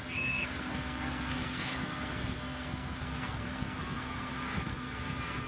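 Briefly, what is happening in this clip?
Case CX130D long reach excavator's diesel engine running steadily with its hydraulics working as it digs.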